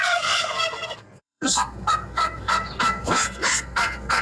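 Domestic turkey toms gobbling. A dense burst of overlapping gobbles comes first, the sound drops out briefly, then a run of short, evenly spaced gobbles follows, about three a second.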